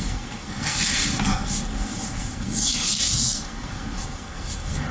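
White coloured pencil scratching over marker-coloured paper and the drawing sheet being shifted on the table: a few short, dry, scratchy hisses, the longest about three seconds in, over a steady low room hum.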